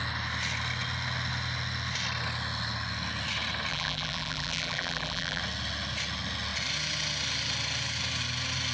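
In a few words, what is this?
drilling rig engine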